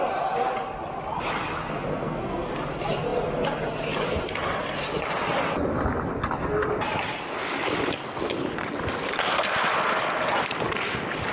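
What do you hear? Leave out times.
Ice hockey play close to the goal: skate blades scraping and carving the ice, with sticks clacking.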